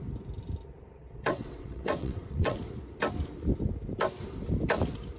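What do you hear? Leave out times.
Hammer blows on a wooden fence post: about eight sharp, irregularly spaced strikes.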